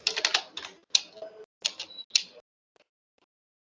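Computer keyboard typing in three quick bursts of clicks, followed by a few faint isolated clicks near the end.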